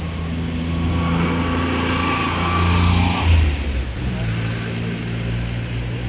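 A vehicle engine running steadily, swelling louder a little past the middle and then settling at a slightly higher pitch.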